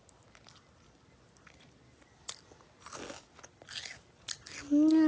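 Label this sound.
child chewing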